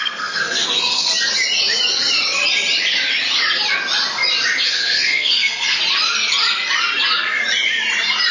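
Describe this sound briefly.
White-rumped shama singing nonstop: a rapid, densely packed run of varied phrases and mimicked calls of other birds (its isian fill repertoire).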